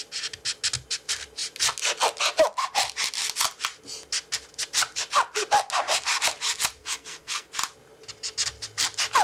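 Small kitchen knife sawing back and forth through the tough rind of a passion fruit on a wooden cutting board: quick scratchy strokes, several a second, with a brief pause near the end.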